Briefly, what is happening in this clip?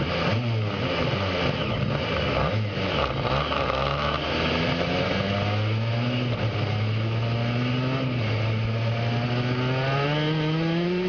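Go-kart engine running hard on the track, its pitch climbing under throttle and dropping off again, over and over.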